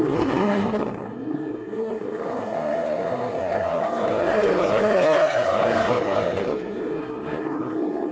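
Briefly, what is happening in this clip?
Brushless motors and propellers of a Storm Loki X4 Mini 4-inch FPV racing quadcopter whining, heard from its onboard camera.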